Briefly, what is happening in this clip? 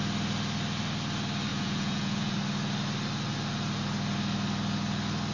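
Miele W5873 Edition 111 front-loading washing machine in its final spin, the drum turning at speed with a steady humming drone.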